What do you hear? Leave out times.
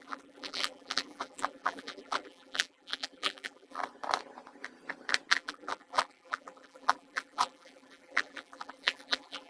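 Dry slate pencil sticks being bitten and chewed: sharp, crisp crunches.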